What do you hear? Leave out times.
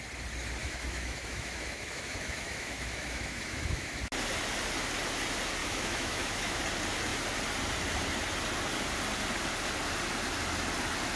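Water splashing from bell-shaped fountain jets into a tiled pool.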